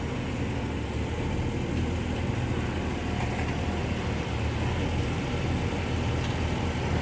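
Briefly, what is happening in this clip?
2010 Land Rover LR4's V8 engine running steadily at low revs as the truck drives the trail.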